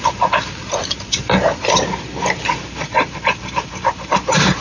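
A wooden spatula stirring uncooked basmati rice through spice paste in a large metal pot: a run of short, irregular scraping and rustling strokes, two of them louder, about one and a half seconds in and near the end.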